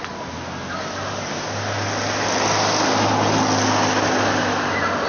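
A road vehicle passing by, its engine hum and road noise swelling to a peak about halfway through, then fading away.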